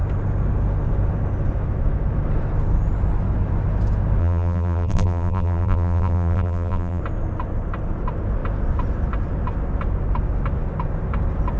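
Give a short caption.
Volvo FH460 truck's six-cylinder diesel engine running steadily under way, heard from inside the cab with tyre and road noise.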